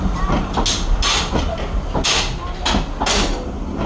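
Railway passenger coaches rolling slowly past, their wheels clacking sharply over rail joints about five times over a low steady rumble.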